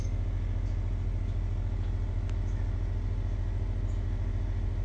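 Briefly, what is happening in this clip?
Steady low electric hum of an aquarium air pump driving the tank's sponge filter, with a few faint clicks.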